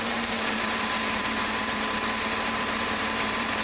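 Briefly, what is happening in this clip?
1982 John Deere 4640 tractor's six-cylinder diesel engine running steadily at idle, a low rumble with a steady whine over it.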